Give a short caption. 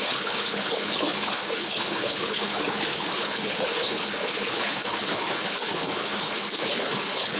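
Steady trickling and splashing of water in a koi pond, with small droplet ticks scattered through it.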